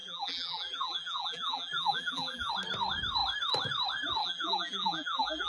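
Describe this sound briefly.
Weather alert radio sounding its warning alarm.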